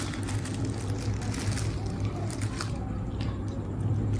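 A person chewing a mouthful of chicken shawarma, with soft, scattered wet mouth clicks over a steady low hum.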